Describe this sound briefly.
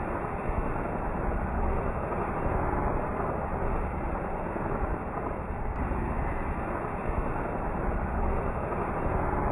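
Anar (cone fountain firework) spraying sparks with a steady, muffled rushing noise.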